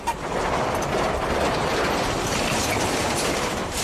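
A multi-trailer road train rolling by: steady vehicle and tyre noise with irregular clattering and knocks throughout.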